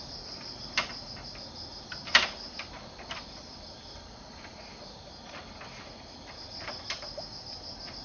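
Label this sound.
insects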